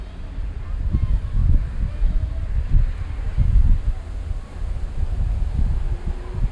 Ares: sound ambience from the balcony in a coast village in the Northwest of Spain
A Coruña, Spain